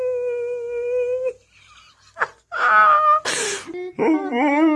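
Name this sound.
dog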